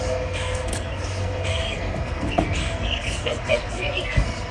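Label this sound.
bird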